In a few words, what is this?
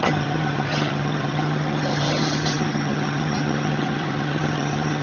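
keyboard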